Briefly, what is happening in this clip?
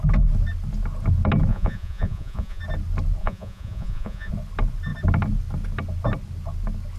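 Fishing boat on the water.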